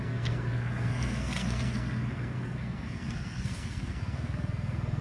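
A motor engine running steadily with a low hum, weakening briefly about three seconds in, then back with a slight pulse. A few faint short high chirps sound over it.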